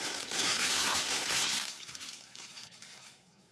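Plastic mailer bag crinkling and rustling as a dress is pulled out of it, for about two seconds, then dying away.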